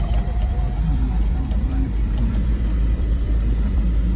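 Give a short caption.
Steady low engine and road rumble inside the cab of an old vehicle on the move.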